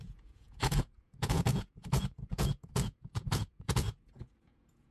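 Milwaukee cordless impact driver hammering on the 8 mm bolts of an A/C compressor housing in about nine short bursts over three seconds, backing the bolts out.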